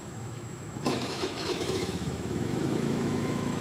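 An engine comes in suddenly about a second in and keeps running steadily, growing slightly louder.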